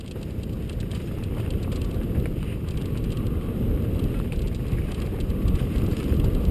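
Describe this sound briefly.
Mountain bike rolling over a dirt singletrack, heard from a handlebar-mounted camera: a low rumble of wind on the microphone and tyres on the trail, with knocks and rattles over bumps.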